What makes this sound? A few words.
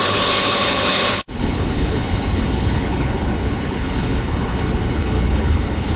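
car engine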